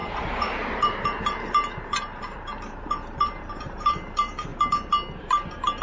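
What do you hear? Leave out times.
Small bell on a grazing sheep's neck clinking irregularly, many short metallic clinks as the sheep moves and grazes.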